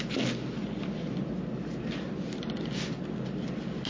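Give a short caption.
Hands handling a small wooden craft frame strung with twine, with mini clothespins and paper cards.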